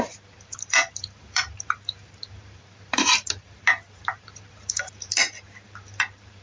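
Serving utensils tapping and scraping on metal dishes and a pot: about a dozen irregular sharp clicks, the loudest about a second in.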